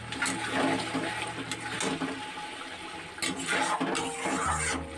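Spatula stirring thick, simmering yogurt curry gravy in an aluminium kadai: wet squelching and bubbling, with a few sharp clinks of the spatula against the pan.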